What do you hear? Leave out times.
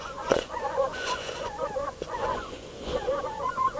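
A flock of wild geese calling in flight overhead: many faint, overlapping honks, without a break.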